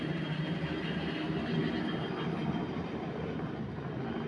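Light two-bladed helicopter climbing away: loud, steady rotor and engine noise that eases off slightly near the end as it moves off.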